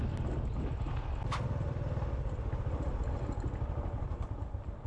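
Motorcycle engine running as it rides along a rough dirt track, a dense low rumble that grows a little quieter near the end. A single sharp click about a second in.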